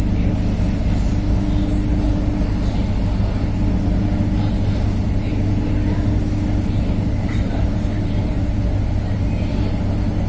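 ER9M electric multiple unit running between stations: a steady rumble of the train under way with an even, unbroken hum.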